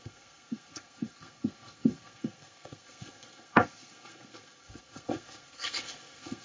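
Hands rolling and pressing chocolate-chip milk-bread dough into a log on a floured wooden board: faint soft taps and rubs, two or three a second, with one sharper knock about three and a half seconds in.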